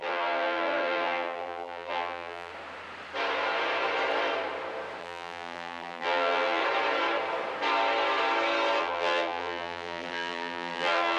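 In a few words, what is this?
freight train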